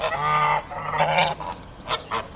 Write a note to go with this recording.
A gaggle of domestic geese in a backgarden ... how many days before they are gone ..? LS 11 integral mics ...